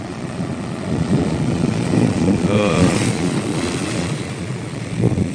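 Sea waves breaking and washing over volcanic rock shoreline, swelling to a loud splash about three seconds in, with wind buffeting the microphone. A short wavering voice-like call sounds just before the splash peaks.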